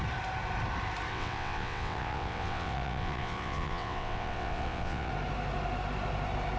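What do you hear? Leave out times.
Diesel engine of an LKT 81 Turbo forestry skidder running steadily under way.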